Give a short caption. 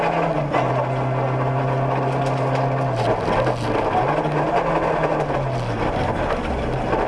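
Ford Ka rally car's engine heard from inside the cabin at speed.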